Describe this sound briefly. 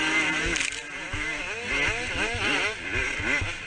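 Motocross dirt bike engine revving hard and falling back again and again as the rider works the throttle through the gears.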